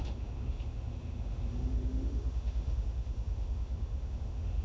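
Bus engine and road noise heard from inside the cabin while driving: a steady, heavy low rumble.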